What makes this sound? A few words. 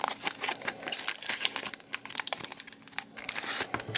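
card pack wrapper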